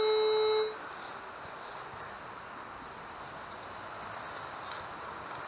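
Metal detector sounding a steady low target tone that cuts off about half a second in. After it, faint outdoor background with a few faint high chirps, and a single sharp click near the end.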